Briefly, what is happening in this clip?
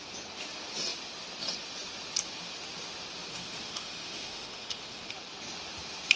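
Close-up sounds of a person eating by hand: scattered, irregular sharp clicks and smacks of chewing and of fingers tearing porota and handling curry, over a steady faint hiss.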